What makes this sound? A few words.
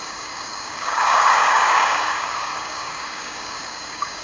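sea waves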